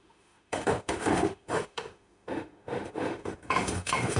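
Wooden spatula scraping and knocking against a stainless steel kadai while stirring a thick, crumbly mix of roasted gram flour and sugar syrup. Irregular strokes begin under a second in, after a brief silence.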